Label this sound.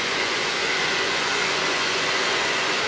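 air hiss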